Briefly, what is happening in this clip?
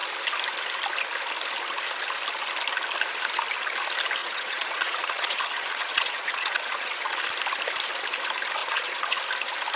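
Running water from a small stream or waterfall: a steady, even splashing and trickling rush.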